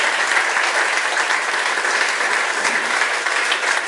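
Audience applauding steadily: many people clapping at once in a dense, even patter.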